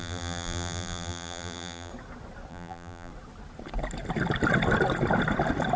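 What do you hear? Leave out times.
A scuba diver breathing underwater through a regulator: a short hissing inhale.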